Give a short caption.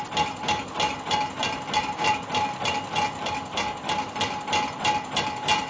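A fishing boat's inboard engine running steadily at idle.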